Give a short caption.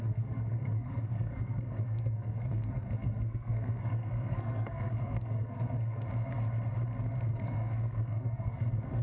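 Steady, loud, muffled rumble of a bicycle riding over wet pavement, picked up through a handlebar-mounted action camera, with motor traffic running alongside.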